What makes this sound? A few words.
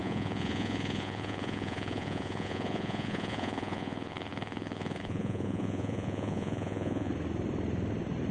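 engine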